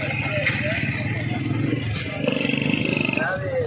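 A single livestock bleat, a deep wavering call lasting under a second, comes about two and a half seconds in. Under it runs a steady low rumble with faint distant voices.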